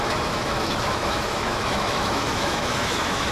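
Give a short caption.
Heavy rain pouring down steadily onto a paved road, parked cars and a lawn, an even, unbroken hiss.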